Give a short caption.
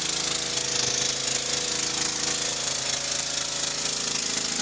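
Pressure washer running steadily, with the loud hiss of a 15-inch surface cleaner spraying water onto concrete.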